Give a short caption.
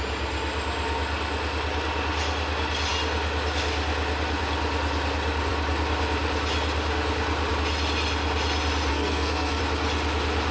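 EMD diesel freight locomotive approaching around a curve at the head of a long train.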